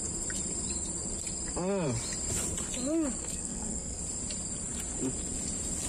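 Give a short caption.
Insects buzzing in a steady high-pitched drone.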